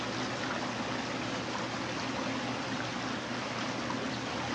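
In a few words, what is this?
ambient noise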